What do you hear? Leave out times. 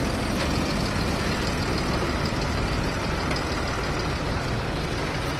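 Heavy diesel vehicles running: first a skip-loader truck, later a wheel loader, with a low steady engine hum. The sound changes abruptly several times where shots are cut together.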